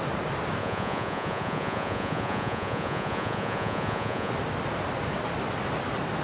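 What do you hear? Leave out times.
Mountain creek rushing over rocks in whitewater rapids: a steady, loud rush of water.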